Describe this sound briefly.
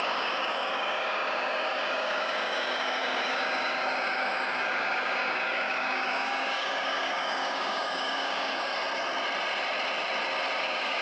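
Hydraulic pump and drive of a radio-controlled Liebherr R970 SME model excavator whining steadily while it works its boom and log grapple. The whine's pitch dips and rises now and then as the load changes.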